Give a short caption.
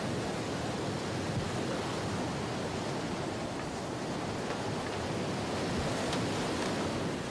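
Rushing river rapids.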